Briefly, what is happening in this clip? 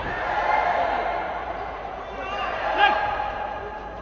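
Voices shouting drawn-out calls again and again around a boxing ring, over scattered sharp thuds of gloves and feet on the ring.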